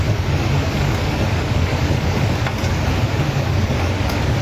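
Thickened sweet-and-sour sauce simmering and bubbling in a pan as it is stirred, a steady hiss over a low hum.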